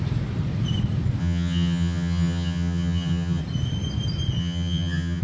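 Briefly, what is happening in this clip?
Steady low rumble of road traffic.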